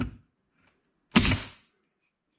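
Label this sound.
nail gun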